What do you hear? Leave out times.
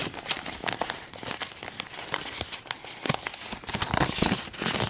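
A sheet of paper being folded and creased by hand, crinkling and rustling in a long series of short bursts.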